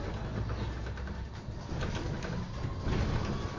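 Inside a MAN Lion's City Hybrid city bus under way: a low rumble from the drivetrain and road, with short rattles and knocks from the cabin fittings. Over it runs a faint electric-drive whine that climbs slowly in pitch.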